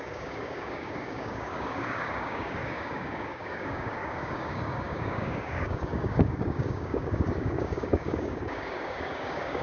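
Steady noise of traffic on a wide multi-lane city avenue, with wind buffeting the microphone, in stronger gusts from about six and a half to eight and a half seconds in.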